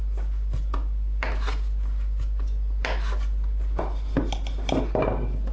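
Kitchen knife chopping through soft dough onto a plastic cutting board: a series of separate sharp taps, coming closer together near the end, over a steady low hum.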